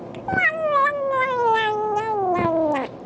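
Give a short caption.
Cats making the warbling "nom nom" calls some cats make while eating.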